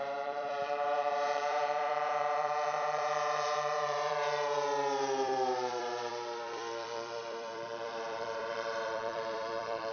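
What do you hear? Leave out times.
Twin internal-combustion engines of a large RC scale OV-10 Bronco in flight, running steadily as the model makes passes.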